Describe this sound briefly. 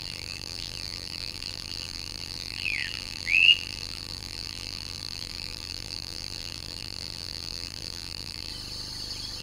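Steady high-pitched insect drone from the forest.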